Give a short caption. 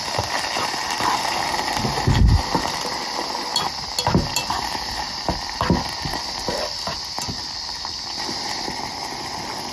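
Food frying in hot oil in a thin aluminium pot.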